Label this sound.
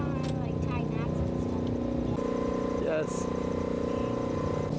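motor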